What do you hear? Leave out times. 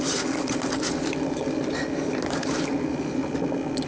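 A person chewing and biting into a bratwurst in a soft bun, with soft mouth noises and a few small clicks, over a steady low hum.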